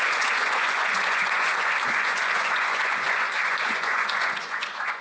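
Audience applauding, many people clapping at once, trailing off near the end.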